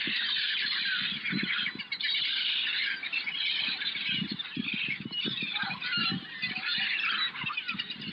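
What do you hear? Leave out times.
A flock of seabirds, mostly gulls, squawking and crying over the water: many high calls overlapping without a break.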